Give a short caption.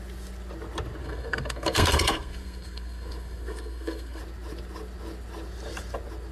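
Metal hand tools clicking and clinking as a brake-line flaring tool and wrench are handled.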